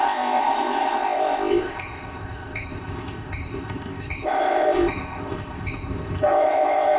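Diesel locomotive air horn on a WSOR freight sounding a several-note chord for a road crossing: a long blast, a short one about four and a half seconds in, then another long blast near the end. The locomotives' low engine rumble runs underneath.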